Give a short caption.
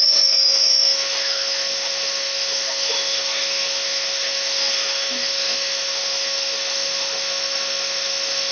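Scroll saw running, its blade cutting steadily through a board along a straight line, over the steady hum of a dust extractor.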